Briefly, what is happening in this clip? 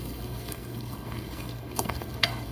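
A spatula stirring a simmering sauce in a small saucepan, with a steady sizzle. The spatula knocks against the pan a few times.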